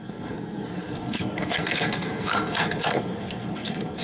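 Tarot and oracle cards being handled and laid onto a spread: a run of short, crisp card flicks and slaps, starting about one and a half seconds in.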